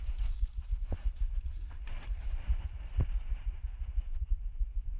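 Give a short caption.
Chest-mounted GoPro in its housing on a walking dog.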